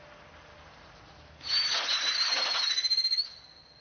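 Firework fountain spraying sparks with a faint hiss. About one and a half seconds in, a loud, high whistle starts, holds one pitch for nearly two seconds with a fast flutter toward its end, then cuts off sharply.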